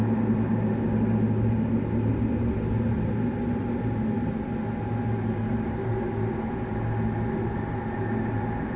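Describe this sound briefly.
Cockpit noise of an A-10 Thunderbolt II in aerobatic flight: a loud, steady rush of airflow with the whine of its twin TF34 turbofan engines.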